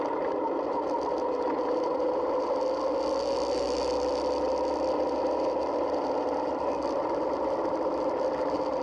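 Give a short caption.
Yamaha Midnight Star 1900's air-cooled V-twin engine running at a steady cruising pace, picked up by a camera mounted on the motorcycle.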